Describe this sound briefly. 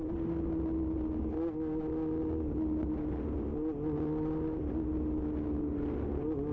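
Honda CB400 motorcycle engine running at a steady cruise as the bike rides along.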